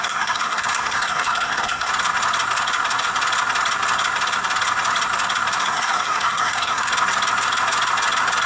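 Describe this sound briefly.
Diesel switcher sound from an ESU LokSound decoder in an N-scale Atlas VO1000 model locomotive, played through a tiny 8 mm × 12 mm speaker in the cab. The engine runs steadily.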